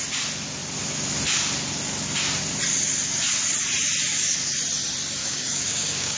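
Hose-fed spray gun hissing steadily as it sprays a liquid roof coating (Permaseal Rhino Eco Coat), the spray changing strength a few times, over a low steady hum.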